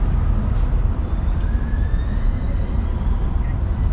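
Busy city street traffic: a steady low rumble of passing cars, with a faint high tone gliding upward about a second in.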